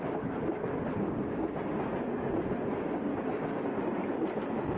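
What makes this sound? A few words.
freight train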